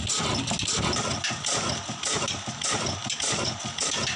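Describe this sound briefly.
Old single-cylinder horizontal "black" diesel engine with a large flywheel, running steadily with a rapid, even beat.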